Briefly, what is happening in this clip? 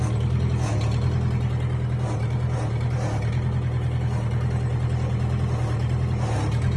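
Four-cylinder diesel engine of a 1998 Gehl 4625 skid steer running steadily on its rebuilt fuel injection pump and new injectors.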